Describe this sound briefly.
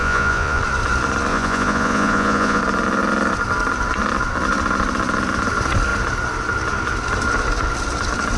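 Kawasaki KDX220 two-stroke dirt bike engine running while ridden, the throttle opened and closed so the revs rise and fall.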